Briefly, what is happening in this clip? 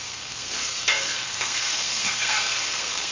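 Thin-sliced ribeye sizzling on a hot flat-top griddle, a steady frying hiss, while a metal spatula chops and scrapes the meat against the griddle in sharp irregular clanks.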